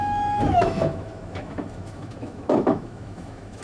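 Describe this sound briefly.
A truck tail lift's electric hydraulic pump motor runs with a steady whine as it raises the platform carrying a blanket-wrapped upright piano.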